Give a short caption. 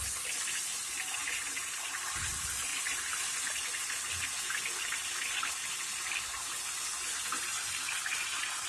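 Ghevar batter being poured in a thin stream into hot desi ghee, the ghee sizzling with a steady hiss full of small crackles.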